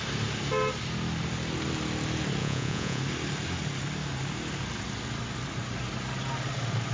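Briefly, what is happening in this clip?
Mixed hill traffic labouring round a wet hairpin bend.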